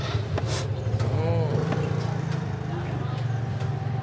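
Street traffic with a steady low engine rumble, like motorbikes running nearby. Faint voices and a few light clinks sound over it.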